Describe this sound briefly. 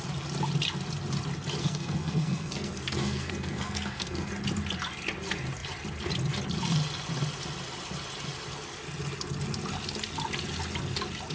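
Kitchen tap running into a stainless steel bowl in the sink while hands swish and rinse butterbur buds in the water.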